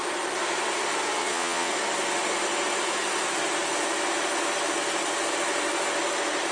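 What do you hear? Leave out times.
Steady hum and hiss of a powered-up Takisawa TMM-250 twin-spindle CNC lathe, with a few faint steady tones in it.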